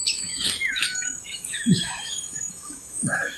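Steady high-pitched insect buzz, with scattered short bird chirps over it.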